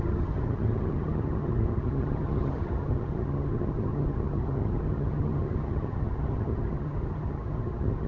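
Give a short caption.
BMW X1 20d's 2.0-litre four-cylinder diesel under way.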